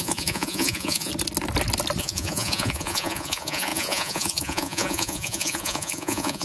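Water splashing and sloshing in a plastic basin as hands swish and scrub scorpions in muddy water.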